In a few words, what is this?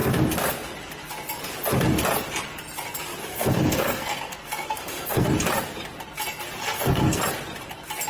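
stamping press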